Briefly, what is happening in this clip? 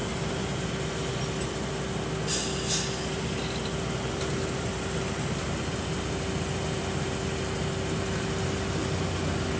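Hyundai dump truck's diesel engine running steadily as the loaded truck moves slowly, a low drone with a constant hum.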